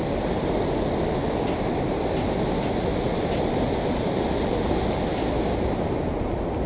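Steady, deep rush of water pouring over a concrete dam spillway and churning into white water below.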